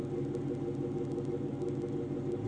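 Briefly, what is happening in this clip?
Dodge Challenger SRT8 392's 6.4-litre HEMI V8 through a Flowmaster exhaust, idling with short throttle blips.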